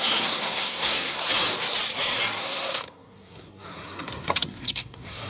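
Stretch-wrap film from a Uline roll pulling off with a loud, harsh noise as a firewood bundle is wrapped in a bundler. The noise is a property of the film, which the speaker puts down to how the plastic is made. It cuts off suddenly about two and a half seconds in and is followed by a few light knocks.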